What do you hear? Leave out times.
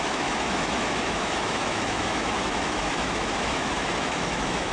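Fast-flowing river rushing over rocky rapids: a steady, even roar of water.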